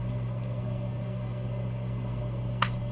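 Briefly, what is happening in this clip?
Sharp clicks and light rattles of a cable and connector being handled at a CB radio's metal chassis: a single click.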